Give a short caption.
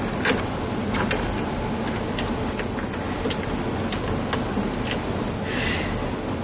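Scattered small metallic clicks and taps as a bi-metal hole saw on its arbor is fitted into a drill press chuck and the chuck is tightened.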